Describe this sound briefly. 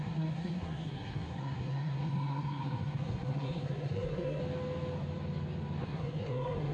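Loud ZF automatic gearbox howl of a Mercedes-Benz O405G articulated bus, heard from inside the cabin over the deep drone of the engine.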